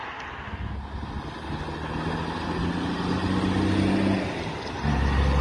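Semi tractor's diesel engine running as the truck drives up and passes close by. Its low engine note grows louder, drops away briefly about two-thirds through, then comes back louder near the end.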